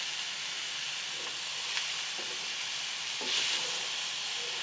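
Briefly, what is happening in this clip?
Cubed pork neck searing in a hot cast-iron skillet, a steady sizzle, as the paprika powder dusted over it toasts in the fat.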